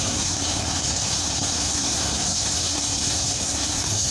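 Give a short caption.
Tractor-driven wheat thresher running steadily: the tractor's diesel engine turns the thresher through its drive shaft while the last of the wheat is fed in, a constant engine hum under an even hiss.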